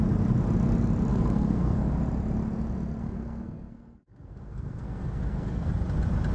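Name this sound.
traffic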